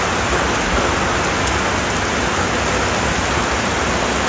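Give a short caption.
Steady rain falling over forest, an even, unbroken hiss.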